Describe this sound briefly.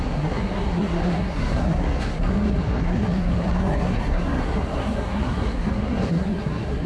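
Oslo metro train heard from inside the carriage while running on surface track: a steady rumble of wheels on rails with a low hum underneath.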